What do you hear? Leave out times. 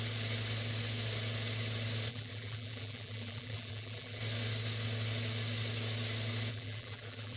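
Gas wok burners running under woks of chicken deep-frying in oil: a steady, loud low hum with an even sizzling hiss over it.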